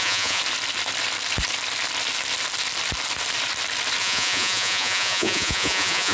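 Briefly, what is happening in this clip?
Whole red chillies, tomatoes, shallots and garlic frying in hot vegetable oil in a wok: a steady sizzle with many sharp pops and crackles.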